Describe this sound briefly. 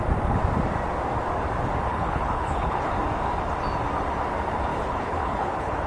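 Birds calling in the background.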